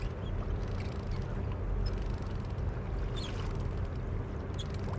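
Steady low-pitched outdoor rumble with a faint steady hum over it, and a few faint clicks about midway and near the end.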